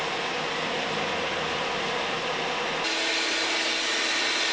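Vacuum cleaner running steadily while its hose wand sucks dust off a ceiling fan. About three seconds in, its hum shifts to a lower pitch with a brighter hiss.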